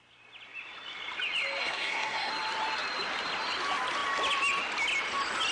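Many small birds chirping over a steady hiss, fading in from silence during the first second and a half.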